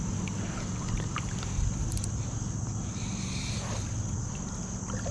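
River water flowing and lapping around a wading angler: a steady low rush with a constant high hiss above it and a few faint ticks.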